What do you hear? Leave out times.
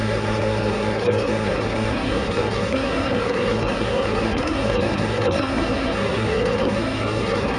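Ford Fusion engine held steady at about 3000 rpm in neutral, heard from inside the cabin as a constant drone that doesn't change in pitch. The engine is revved this way to work trapped air pockets out of the cooling system, which is causing overheating and no cabin heat.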